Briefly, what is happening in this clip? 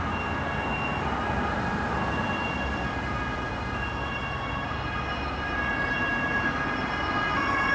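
Siren of a Mercedes-Benz Sprinter ambulance on an emergency run, alternating between two pitches and growing louder as it approaches.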